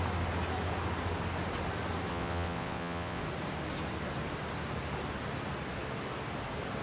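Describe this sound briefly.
Outdoor ambience.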